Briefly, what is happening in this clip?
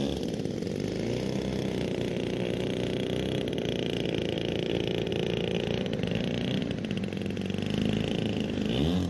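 Twin 38 cc gasoline engines of a large-scale RC OV-10 Bronco model running steadily at taxi power, rising in pitch briefly several times as the throttle is blipped.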